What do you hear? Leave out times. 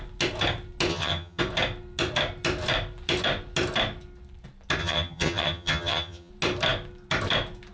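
Motorized fur-skinning rig pulling the hide off a hanging coyote carcass.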